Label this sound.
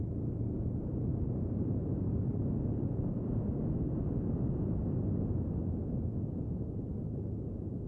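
motorcycle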